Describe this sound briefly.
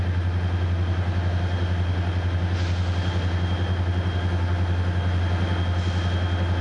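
CSX diesel locomotives running as they approach and pass close by.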